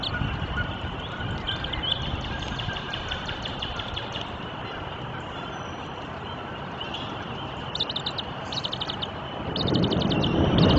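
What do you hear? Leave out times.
Birds chirping over a low background rumble.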